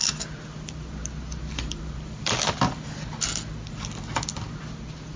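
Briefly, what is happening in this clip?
Plastic LEGO bricks clicking and clattering as they are picked through on a hard tabletop and pressed together by hand: scattered sharp clicks, several in quick clusters, with long quiet gaps between.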